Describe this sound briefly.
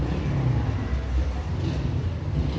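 Wind buffeting the phone's microphone as a steady low rumble.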